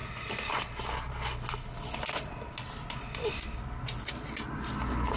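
Sticker sheets being handled: light paper rustling with a few scattered sharp ticks, stickers being picked from the sheet.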